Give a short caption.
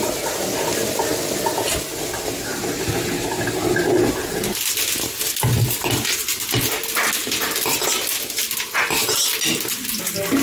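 Grated carrots frying in butter in a cooking pot while a spoon stirs and scrapes them, over a steady sizzle.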